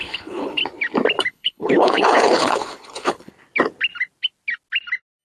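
Small birds chirping in quick runs of short, high calls, with a loud burst of rustling about one and a half seconds in as gear is handled.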